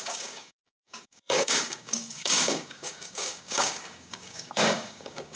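Plastic water bottles, partly filled with water, being flipped and landing on a tiled floor: a string of sharp knocks, the loudest about five seconds in.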